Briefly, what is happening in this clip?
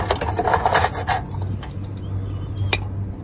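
Burning charcoal in a small stainless-steel tabletop grill, giving irregular sharp clicks and light metallic ticks in scattered clusters, over a low steady hum.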